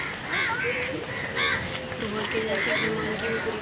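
Crows cawing, several harsh caws about a second apart, over a background of people talking.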